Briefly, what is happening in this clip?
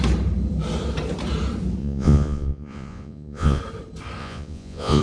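A man gasping for breath, out of breath from climbing about twenty flights of stairs, with repeated heavy breaths. A couple of sharp clicks from the stairwell door's handle and latch as it is pushed open.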